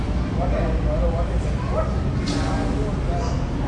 Kallang, Singapur - drone log 17/02/2013 b
Sri Srinivasa Perumal-Temple
(zoom h2, build in mic)
Singapore, 17 February 2013